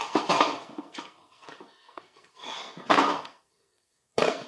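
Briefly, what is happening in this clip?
A man's wordless vocal noises in short, irregular bursts.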